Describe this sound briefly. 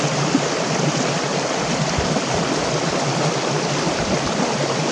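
Hands splashing and groping in a shallow rocky stream, in several separate splashes, with a few short high chirps.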